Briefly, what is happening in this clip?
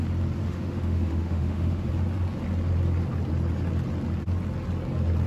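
Boat engine running steadily at low speed, a constant low hum.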